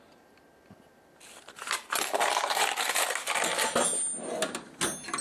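Small metal wrenches clinking and rattling in a plastic tray as it is set back into a steel tool-chest drawer, starting about one and a half seconds in, then a knock as the drawer is pushed shut.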